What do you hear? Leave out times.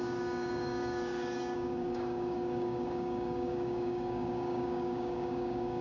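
Jointer running steadily with a constant motor-and-cutterhead hum as holly board edges are jointed.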